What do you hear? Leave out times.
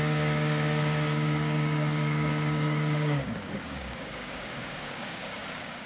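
10 hp Evinrude long-shaft outboard running steadily at full throttle, pushing the pontoon boat at about 8 mph.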